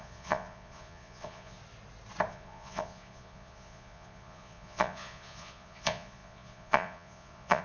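Kitchen knife chopping tomatoes on a plastic cutting board, mincing them small: sharp knife strikes at an uneven pace of about one a second, with a pause of about two seconds midway.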